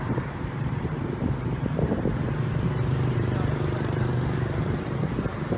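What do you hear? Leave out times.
Steady city traffic rumble with a constant low hum.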